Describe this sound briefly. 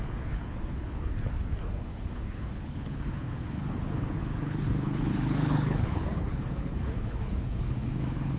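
City street traffic heard from a moving bicycle: car engines and road noise, steady in level.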